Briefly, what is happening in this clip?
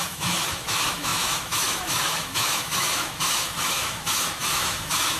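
Steam locomotive C11 123 chuffing as it works slowly along with two coaches in tow.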